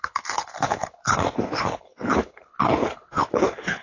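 Crunching and chewing of crisp Oreo sandwich cookies, many quick crackling crunches one after another, heard close on clip-on microphones.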